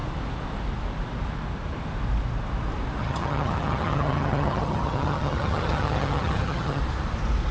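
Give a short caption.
Wind rushing over a GoPro's microphone on a moving bicycle, a steady low rumble, mixed with road and traffic noise from cars on the street.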